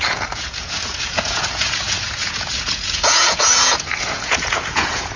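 Desert willow twigs and leaves rustling as a limb is pruned and handled, with a louder swish of foliage in two quick pulls about three seconds in.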